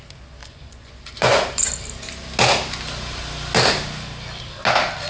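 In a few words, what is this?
cat eating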